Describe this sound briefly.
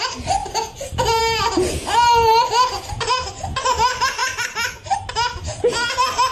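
A baby laughing hard: a long run of belly laughs, one fit after another.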